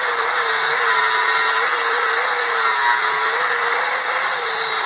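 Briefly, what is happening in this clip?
Bosch angle grinder running continuously and grinding weld beads down flush on a steel body panel. A steady whine runs through the grinding noise, its pitch wavering slightly.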